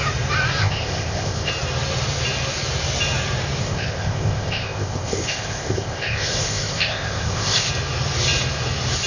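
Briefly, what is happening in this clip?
Iowa Interstate's Chinese-built QJ-class 2-10-2 steam locomotive working slowly forward: a low steady rumble.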